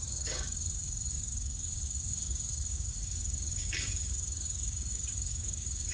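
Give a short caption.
Field insects trilling steadily in one continuous high tone, over a low rumble, with a few faint knocks.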